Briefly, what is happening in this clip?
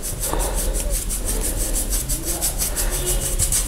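Paintbrush bristles rubbing and scrubbing over watercolour paper, a faint, irregular brushing sound.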